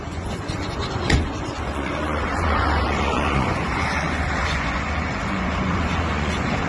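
Street traffic noise with a vehicle passing, rising from about two and a half seconds in, and a single sharp knock about a second in.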